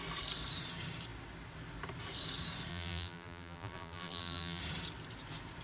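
Spyderco Paramilitary 2's 52100 steel blade stroked across a Shapton Pro 320-grit whetstone: three gritty strokes, each about a second long, made as alternating passes on each side to clean up a burr.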